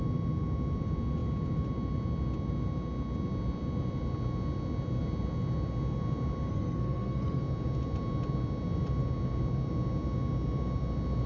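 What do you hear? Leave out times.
Cabin noise of a Boeing 737 in flight, climbing out after takeoff: a steady, dense rumble of jet engines and airflow with a thin steady whine above it.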